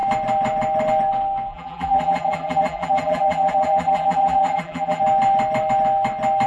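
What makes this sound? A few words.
doorbell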